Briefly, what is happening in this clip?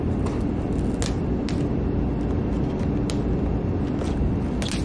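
Paper tear strips being pulled off the sealed wrap of an iPhone box, with light scratching and a few short sharp clicks, heard over a low steady room hum.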